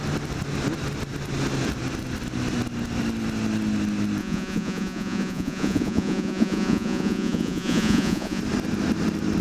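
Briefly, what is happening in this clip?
Sport motorcycle engine running at road speed, with wind rushing over the microphone.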